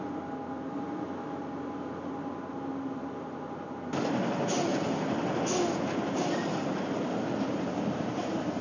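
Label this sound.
heavy machinery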